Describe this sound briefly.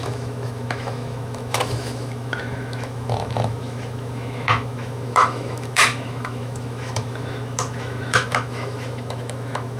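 Scattered sharp plastic clicks and taps as the case of a Sunvell T95k Pro Android TV box is pried open by hand and tool, working its clips loose.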